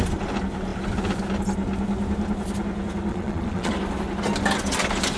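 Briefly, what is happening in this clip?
VW Baja Bug's air-cooled flat-four engine running steadily, heard from inside the cabin while driving a rough dirt track.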